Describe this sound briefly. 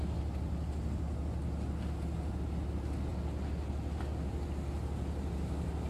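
Car ferry's engines running with a steady low drone, heard from the open deck while the ferry makes its slow approach to the berth.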